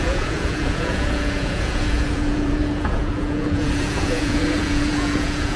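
Town street ambience: a steady wash of traffic noise with a low rumble and a constant hum.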